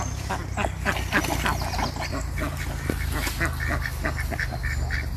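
A flock of ducks quacking, many short calls in quick succession and overlapping, over a steady low rumble.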